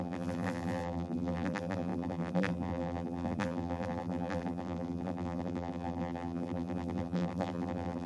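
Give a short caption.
Steady electric motor hum from a room appliance.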